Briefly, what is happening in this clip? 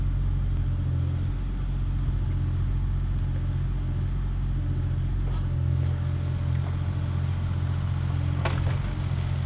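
Compact excavator's diesel engine running steadily while the bucket digs into a soil bank. A few sharp knocks from the digging come through.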